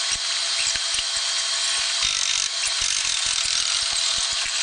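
Aircraft assembly-floor noise: a steady high hiss with a thin whine over it, and irregular clicks and ticks from hand tools and parts being worked.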